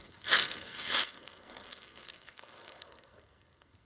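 Footsteps crunching through dry fallen leaves: two loud crunches about half a second and a second in, then softer rustling that dies away.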